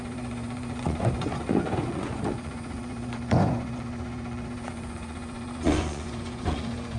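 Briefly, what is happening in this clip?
McNeilus rear-loader garbage truck's diesel engine idling, with bangs and knocks as trash carts are tipped and emptied into the hopper.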